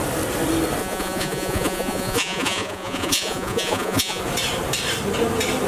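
Metal spatula stirring and scraping egg bhurji in a large iron kadai over the heat, with a steady frying noise. About two seconds in, this gives way to a run of sharp metallic knocks, about three a second.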